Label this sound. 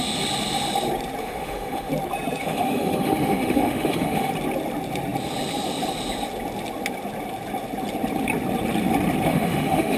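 scuba regulator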